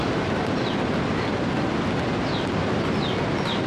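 A bird repeating short, high chirps that fall in pitch, about half a dozen times, over a steady rushing noise.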